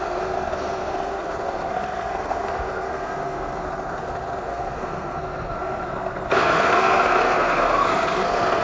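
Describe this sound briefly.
WPL C24 RC truck's electric drive motor and gearbox whining at a fairly steady pitch while it drives.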